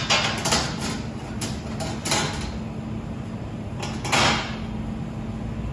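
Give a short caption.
Drip trays being set back into an espresso machine: a run of clattering knocks and rattles.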